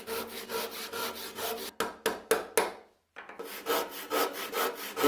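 Japanese double-edged pull saw (ryoba) rip-cutting thick 8/4 hickory by hand: quick, even rasping strokes, about four a second. The strokes break off for a moment a little past halfway, then carry on at a slightly slower pace.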